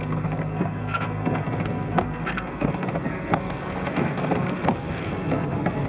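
Rain hitting a moving car's windshield and body in a cloudburst, heard from inside the cabin: irregular sharp drop ticks over a steady drone of engine and tyres on the flooded road.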